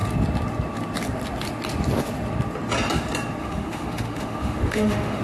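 Soft rustling and small clicks of shredded cabbage and cucumber salad being handled and arranged on a plate, with a crisper burst about two and a half seconds in, over a steady background hum.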